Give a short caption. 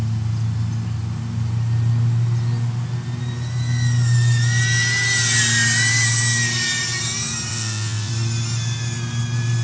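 DJI Avata FPV drone's propellers whining in flight.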